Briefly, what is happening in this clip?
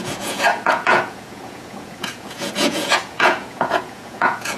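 Kitchen knife chopping scallions on a wooden cutting board, with quick runs of blade strokes knocking on the board.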